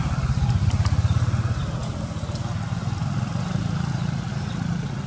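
Low, steady engine rumble, loudest about half a second in and easing slightly afterwards.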